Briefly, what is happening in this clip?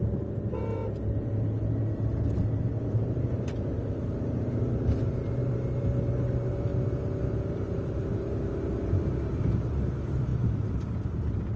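Maruti Suzuki Wagon R's small petrol engine, heard from inside the cabin, accelerating hard from a standstill: its pitch climbs through each gear and drops back at each upshift, over growing road and tyre noise.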